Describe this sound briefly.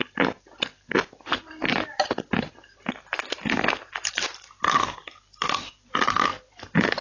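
A person chewing crunchy food right at a headset microphone.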